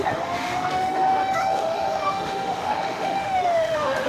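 Fire truck siren wailing: one long steady tone that falls in pitch near the end, over background voices.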